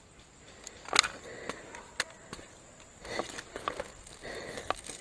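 Footsteps crunching through dry leaf litter and snapping twigs, irregular and starting about half a second in, with one sharp crack, the loudest, near a second in.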